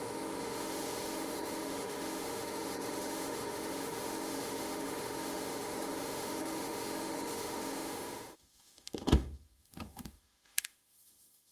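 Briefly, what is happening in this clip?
Steady electric motor hum from the abrasive blasting setup, with the blast air itself off.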